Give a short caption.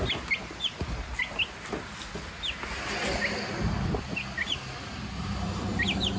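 Silkie chicks peeping: many short, high, falling chirps, singly and in quick runs, under the silkie hen's low clucking.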